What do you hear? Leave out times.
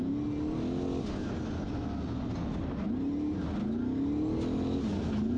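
Formula Offroad hill-climb car's engine, heard from inside the open cockpit, revving hard under load.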